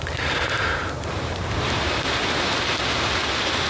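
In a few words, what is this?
blowing on tinder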